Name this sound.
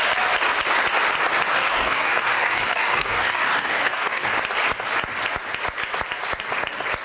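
applause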